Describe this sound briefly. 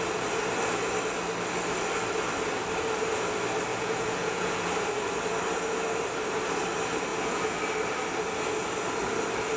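Steady machine noise of a running beer-canning line, with conveyors carrying empty aluminium cans from the de-palletizer, under a constant hum.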